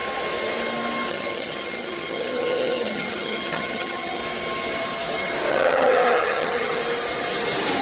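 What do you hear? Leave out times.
Formula 1 cars' 1.6-litre turbocharged V6 hybrid engines at racing speed, two cars running close together, the engine note climbing and dropping over and over through gear changes. The sound changes abruptly a few times.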